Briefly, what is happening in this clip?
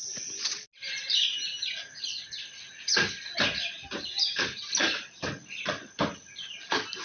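Steady high-pitched insect chorus, crickets or cicadas.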